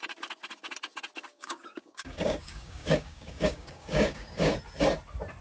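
Fine crackling and rustling, then a sudden change about two seconds in to an animal grunting over and over, about two grunts a second.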